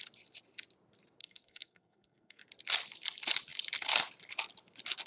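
Foil wrapper of a 2018 Panini Elite football card pack crinkling and crackling in the hands as the pack is opened and the cards worked out, loudest about two and a half to four seconds in.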